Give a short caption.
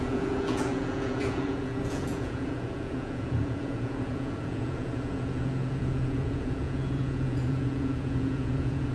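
Dover traction passenger elevator, modernised by ELCON, heard from inside the cab as the car travels down to the ground floor.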